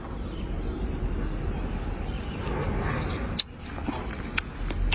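Steady low outdoor rumble. The level drops suddenly about three and a half seconds in, followed by a few sharp clicks in the last second and a half.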